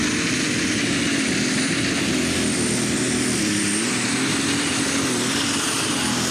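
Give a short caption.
International light super stock pulling tractor making a full-throttle pull against the sled: the engine runs hard under load.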